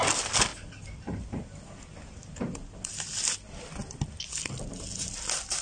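Paper and plastic parcel packaging crinkling and tearing as it is handled and opened by hand, in several short rustling stretches.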